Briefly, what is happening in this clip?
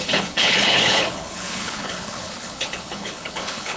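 Metal tongs clicking against the grill grate as racks of lamb are turned over on a charcoal grill.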